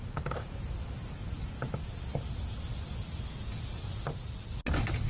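Low background rumble with a faint steady high-pitched tone, and a few light clicks from handling the removed brake master cylinder. Near the end the sound drops out for an instant and comes back louder, with a quick run of clicks and rattles.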